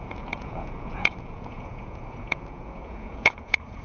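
Several sharp, irregular clicks and knocks over a steady background hiss, the loudest two close together near the end.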